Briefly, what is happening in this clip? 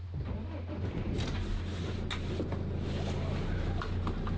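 Camper van's engine idling as a steady low hum in the cab.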